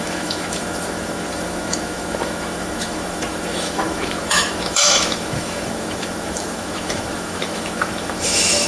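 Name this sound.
spoon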